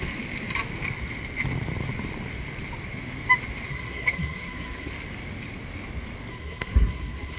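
Trials bike hopping across boulders: a few sharp knocks as the tyres land on rock, the heaviest, with a low thump, about six and a half seconds in. Under it a steady low rumble of wind and water lapping.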